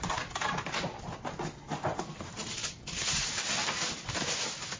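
A box being opened and its packaging handled by hand: scattered clicks and knocks, with a longer rustle about three seconds in.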